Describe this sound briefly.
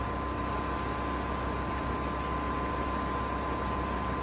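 2014 Payne PH13 2.5-ton heat pump outdoor unit running steadily in heating mode: compressor hum and outdoor fan noise, with a steady whine over it.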